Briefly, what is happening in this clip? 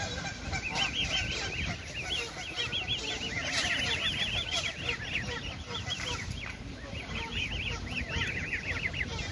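A brood of Canada goose goslings peeping, many short high calls overlapping almost without pause, among the adult geese.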